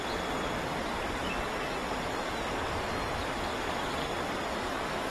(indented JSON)
{
  "title": "大武鄉加津林溪, Taitung County - On the river bank",
  "date": "2018-04-13 16:48:00",
  "description": "On the river bank, Bird call, Stream sound, Dog barking\nZoom H2n MS+XY",
  "latitude": "22.41",
  "longitude": "120.92",
  "altitude": "43",
  "timezone": "Asia/Taipei"
}